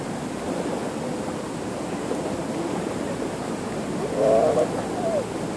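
Steady open-air background noise by a river. A short wavering call rises out of it about four and a half seconds in.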